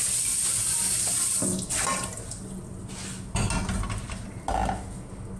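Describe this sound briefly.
A metal spatula clinks and scrapes against a plate.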